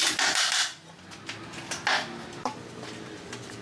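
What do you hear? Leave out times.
A few knocks of wooden parts being handled.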